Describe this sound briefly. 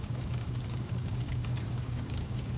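Steady rain ambience: a constant low rumble under an even hiss, with scattered light ticks of drops.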